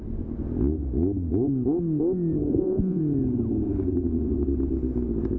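Kawasaki Z800's inline-four engine revved in several quick rises and drops, then the revs fall away steadily for the last few seconds.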